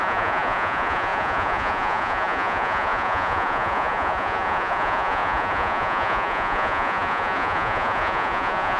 Arriving aircraft landing on runway 12L at Minneapolis/St Paul International Airport recorded from the parking lot at Bossen Park
Hennepin County, Minnesota, United States, January 2022